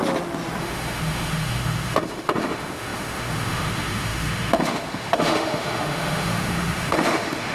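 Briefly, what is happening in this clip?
Bright Star 'Satanic Desecration' 200-shot barrage cake firing.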